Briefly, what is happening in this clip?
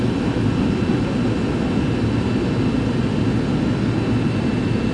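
Steady in-cabin noise of an MD-82 climbing out just after takeoff: rushing air and the drone of its two rear-mounted Pratt & Whitney JT8D turbofans at climb power, with a thin high whine held steady on top.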